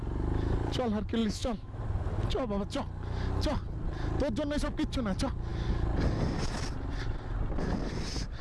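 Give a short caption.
Motorcycle engine running at low revs while the bike crawls through a rocky stream crossing, over the steady noise of rushing water, with short shouted calls from people nearby.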